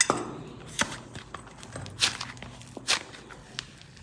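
Hands handling a plastic toy egg and modelling clay: a few sharp plastic clicks and taps spread through, with soft rubbing between them.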